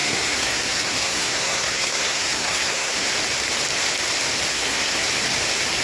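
Tropical rainstorm falling on rainforest foliage: a steady, even hiss of rain with faint scattered drop ticks.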